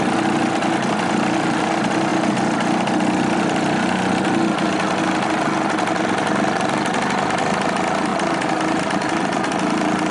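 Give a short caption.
Restored British Seagull two-stroke outboard motor running steadily in a test tank.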